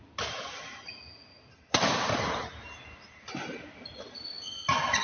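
Badminton doubles rally: rackets striking the shuttlecock four times, about every second and a half, each hit echoing in the hall, with short squeaks of court shoes near the end.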